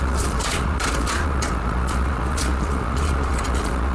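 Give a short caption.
A deck of oracle cards being shuffled by hand, giving soft, irregular card clicks and flicks.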